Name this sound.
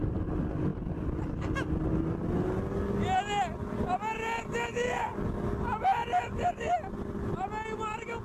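paramotor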